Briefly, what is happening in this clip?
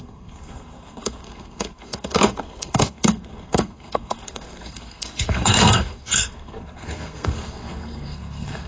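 Old stitches being cut and picked out of a leather jacket seam with a small hand tool: irregular small clicks and scratches, coming in clusters.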